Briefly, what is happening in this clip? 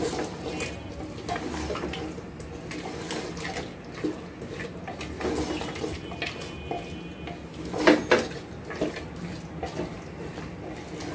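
A wooden spoon stirring and scraping beef liver and potato pieces in an aluminium pressure cooker, with many short scrapes and knocks against the pot over a steady frying hiss.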